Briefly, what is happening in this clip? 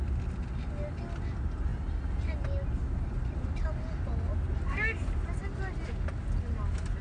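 Car in motion heard from inside the cabin: a steady low rumble of engine and road. Faint snatches of voice come through in places.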